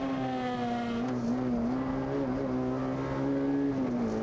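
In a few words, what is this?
car engine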